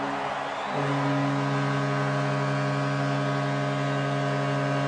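Vancouver Canucks' arena goal horn sounding over a cheering, clapping crowd, signalling a home goal. The horn drops out briefly under a second in, then sounds again and holds steady.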